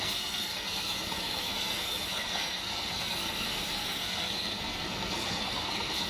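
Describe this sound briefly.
Homemade band sawmill running steadily, its band blade sawing lengthwise through wooden beams. The machine sound holds at an even level throughout.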